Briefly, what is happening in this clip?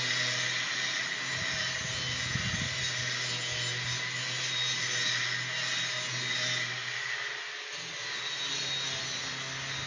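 Angle grinder running steadily as it scours rust off steel greenhouse pipe, a constant motor whine with scraping from the attachment on the metal.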